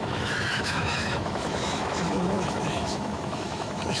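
A badly wounded man's laboured breathing and faint murmured sounds over a steady background hiss.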